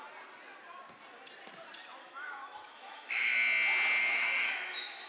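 Gymnasium scoreboard buzzer sounding once, a steady loud horn tone lasting a little over a second, about three and a half seconds in, as the game clock runs out at the end of the period. Crowd chatter and a basketball bouncing go on around it.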